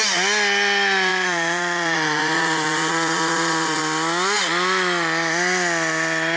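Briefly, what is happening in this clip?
Two-stroke chainsaw running steadily.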